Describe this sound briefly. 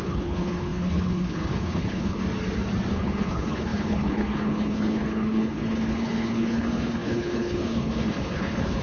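Car engine heard from inside the cabin, running steadily while driving.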